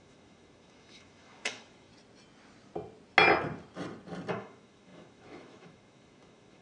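Metal measuring tools, an aluminium ruler and a steel square, knocking and sliding against a steel bar blank on a wooden workbench as they are picked up and set in place. A sharp click just under one and a half seconds in, a short run of loud knocks and scrapes in the middle, then faint scraping.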